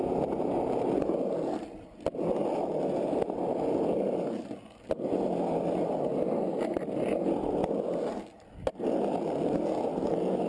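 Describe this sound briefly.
Skateboard wheels rolling on the smooth concrete of a skate bowl.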